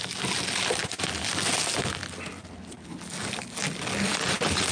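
Bubble wrap crinkling and rustling as it is handled and pulled apart, full of small crackles, louder about a second in and again about four seconds in.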